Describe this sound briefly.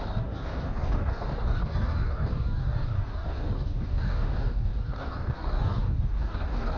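Wind rushing over the camera microphone of a mountain bike riding fast down a dirt and gravel singletrack, over the steady rumble of the tyres on the trail. Now and then brief rattles and knocks as the bike goes over rough ground.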